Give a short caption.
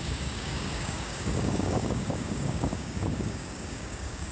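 Wind buffeting the microphone over the steady wash of surf breaking on a pebbly beach.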